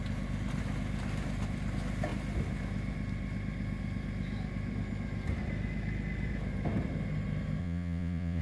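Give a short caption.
DAF food waste truck's diesel engine running steadily while its raised tipping body empties into a skip, with a steady high whine.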